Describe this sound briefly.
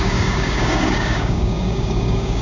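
Fire hose nozzle spraying water on a burning truck, a steady rushing hiss over the running of a fire engine's pump engine.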